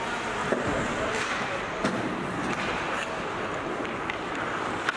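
Ice hockey play: skates scraping on the ice, over steady rink noise, with three sharp knocks of sticks and puck.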